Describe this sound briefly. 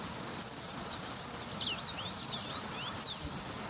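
Grasshoppers stridulating in a mountain meadow: a steady, high-pitched, pulsing chirr. Bouts of low rumbling come and go underneath.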